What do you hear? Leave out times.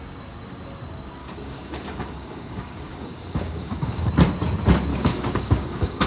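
Hiroshima Electric Railway 5000-series Green Mover low-floor articulated tram running over the station pointwork into the platform.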